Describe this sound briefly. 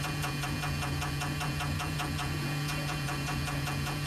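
Bulunmaz Ringmaker CNC jewellery milling machine cutting a crosshatch pattern into a gold-coloured band: a steady motor hum with a rapid, even ticking from the cutting.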